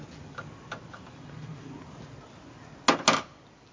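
Light clicks of hand tools being handled, then two sharp metallic clanks about three seconds in, a quarter second apart.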